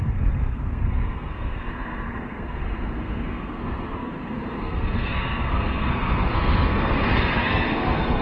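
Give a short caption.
McDonnell Douglas MD-80-series airliner on approach, its tail-mounted Pratt & Whitney JT8D turbofans running loud and steady.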